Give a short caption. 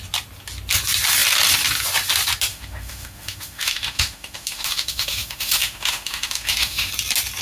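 Kraft paper packaging rustling and crinkling as it is handled and opened, with bursts of paper tearing.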